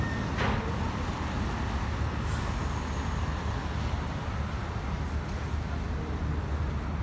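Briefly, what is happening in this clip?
Steady low rumble of city traffic noise, with no single event standing out.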